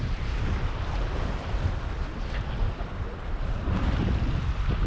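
Wind buffeting the microphone in a heavy, uneven rumble, over a steady wash of ocean surf.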